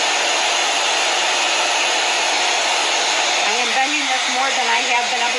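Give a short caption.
iTeraCare THz health blower wand running.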